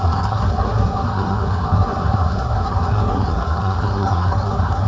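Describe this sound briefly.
Steady hum of a fume cupboard's extraction fan, together with the flame of a lit Bunsen burner, with a few faint ticks.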